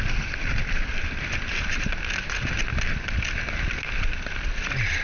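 Mountain bike rolling fast down a gravel track: steady tyre noise on loose gravel and the bike rattling over the bumps, with scattered sharp clicks and a louder knock about four seconds in. Wind buffets the microphone.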